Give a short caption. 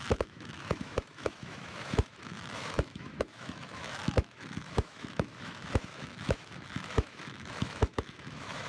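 Fireworks display: a continuous run of sharp bangs from shells bursting, some in quick clusters, with stretches of hissing crackle from the burning stars in between.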